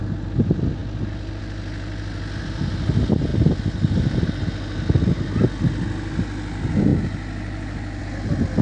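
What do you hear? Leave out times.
A steady low mechanical hum like an idling engine.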